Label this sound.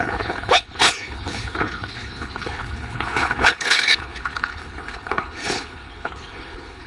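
camping stove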